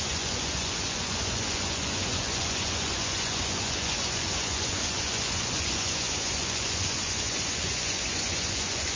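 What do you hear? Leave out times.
Steady rush of a large waterfall running full with snowmelt, heard as an even wash of falling water.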